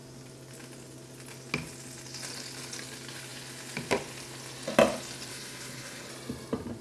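Water poured into a hot nonstick pan around soufflé pancakes, sizzling quietly as it bubbles and turns to steam. A few light knocks come through, the loudest about four and a half seconds in, over a faint steady hum.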